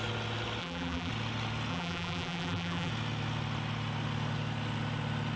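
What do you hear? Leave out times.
County 1184 TW tractor's six-cylinder diesel engine running steadily under load, pulling a six-furrow plough through the soil.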